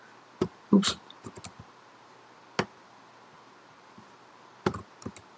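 Sparse, irregular clicking at a computer, a few single clicks scattered over several seconds. The loudest comes about half a second in.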